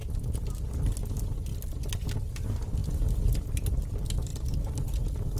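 Fire crackling: irregular sharp crackles and pops over a steady low rumble.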